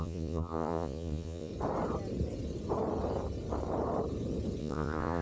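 Heavy wind noise rumbling on the camera microphone during a low parasail tow over the sea, swelling and easing about once a second.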